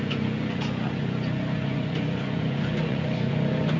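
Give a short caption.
Steady low hum of a running motor, with a few faint light clicks.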